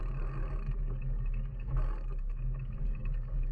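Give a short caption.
Steady low rumble of wind buffeting and ride vibration on a handlebar-mounted action camera as a mountain bike rolls along a dirt track, with a few short bursts of higher-pitched noise.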